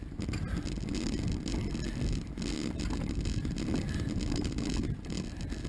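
Mountain bike ridden over a rough dirt singletrack: a steady rumble of knobby tyres on the trail, broken by frequent sharp knocks and rattles as the bike hits bumps.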